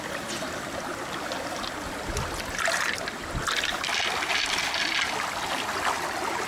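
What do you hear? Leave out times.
Shallow creek water flowing steadily over stones.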